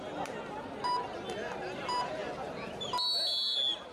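Kabaddi referee's whistle blown in one high blast of nearly a second near the end, signalling a point, over steady crowd chatter. Two short high beeps sound earlier.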